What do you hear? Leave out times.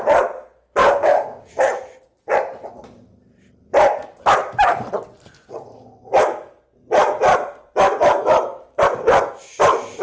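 Young Australian Shepherd barking repeatedly in quick volleys of several barks.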